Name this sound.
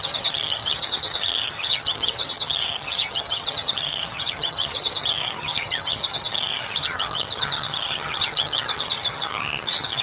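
bird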